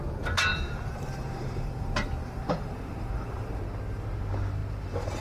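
A few sharp metal clinks that ring briefly, the clearest about half a second in and two more around two seconds in, over a steady low engine hum.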